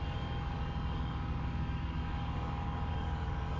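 Large ship's diesel machinery running steadily close by: a low, even drone with a few steady humming tones over it.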